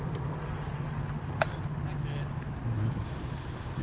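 Steady low hum of a motor vehicle, with distant voices and one sharp crack about one and a half seconds in.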